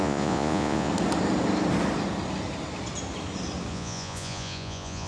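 A steady engine drone that fades out over the first few seconds, leaving a faint background hiss with a few light clicks.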